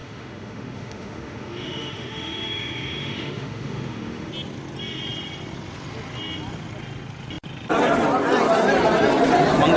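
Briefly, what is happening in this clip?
Road traffic passing.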